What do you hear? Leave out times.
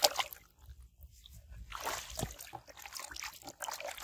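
Live fish thrashing in a plastic basin of shallow water, splashing and slapping in irregular bursts.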